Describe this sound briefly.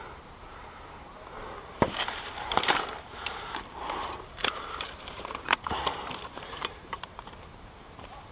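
Irregular sharp clicks, knocks and rustling of gear being handled and shifted as a player moves crouched behind a wooden wall.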